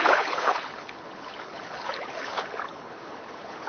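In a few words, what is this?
waves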